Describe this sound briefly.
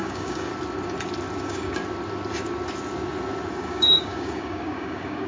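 Stainless steel mesh colander being shaken and knocked against a steel sink and plate to drain spaghetti: a run of sharp metallic taps and clatters.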